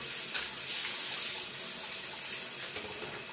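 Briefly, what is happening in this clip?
Bok choy sizzling in a hot carbon-steel wok as it is stir-fried.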